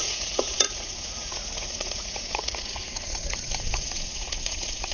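Spice paste of ground onion, garlic, ginger and green chilli sizzling in oil in a metal karahi, with a steady hiss. A metal spatula scrapes and clicks against the pan as the masala is stirred and fried.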